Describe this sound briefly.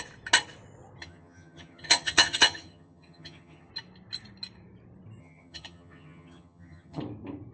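Sharp metallic clinks and taps in irregular clusters as the fittings of an old stationary heavy diesel engine are handled, the engine itself standing still and not yet running. Birds chirp in the background.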